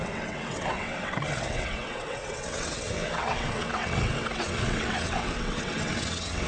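Electric hand mixer running steadily with a constant motor hum, beating eggs in one at a time until each is fully worked into the dough.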